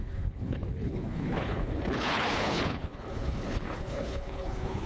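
Wind buffeting the microphone of a camera riding a tall swing ride as it swings around at speed, with a louder, hissier rush of wind a little past two seconds in.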